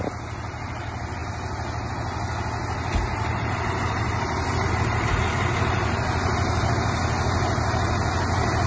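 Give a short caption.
Heavy six-cylinder Cummins diesel of an ACO 460 articulated tractor idling steadily.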